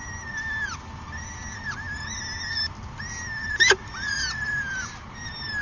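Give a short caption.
Peregrine falcons calling in the nest box.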